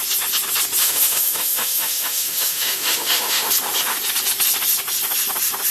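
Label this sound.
air blow gun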